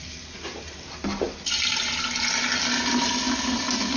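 Sparkling water poured from a measuring jug into a large glass dispenser jar over ice cubes: a light knock about a second in, then a steady splashing pour from about one and a half seconds in.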